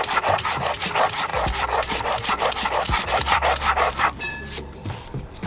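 A hand-held grinding stone pushed back and forth over a flat grinding stone, crushing wet bean leaves with potash into a paste, in quick, even rubbing strokes. The strokes stop for about a second near the end, then start again.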